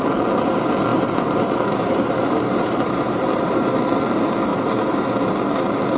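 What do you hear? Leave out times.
Propane torch flame burning steadily, held on heat-shrink crimp connectors to shrink them.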